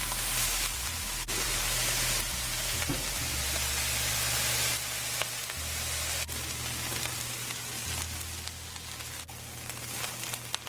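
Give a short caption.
Sliced bitter melon (karela) with shrimp and onion frying in oil in a nonstick pan: a steady sizzle, with a wooden spatula stirring through it now and then.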